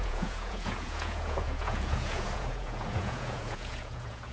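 Water splashing and slapping against the hull of a small wooden sailing dinghy under way, with wind buffeting the microphone.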